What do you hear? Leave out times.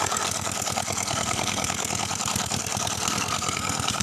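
Old Petter-type stationary diesel engine running steadily with an even, rapid beat, belt-driving a water pump.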